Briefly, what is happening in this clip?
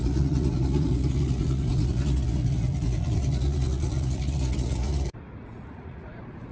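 Loud car engine running steadily.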